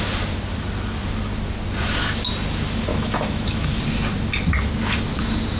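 A man sipping and swallowing water from a glass, faint, with a few light clicks, over a steady low hum.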